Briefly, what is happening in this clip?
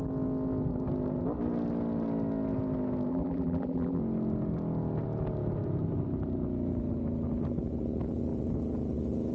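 Aprilia RSV4 1100 Factory's V4 engine through a Racefit exhaust, running under steady throttle on the road with a steady pitched note and wind rush.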